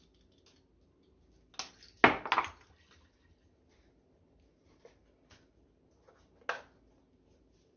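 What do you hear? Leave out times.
Kitchen clatter of pots, dishes and utensils being handled.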